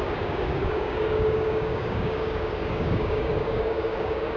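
Boeing 747-400 freighter's four jet engines at take-off thrust as it climbs away: a steady low rumble with a humming tone that strengthens about a second in.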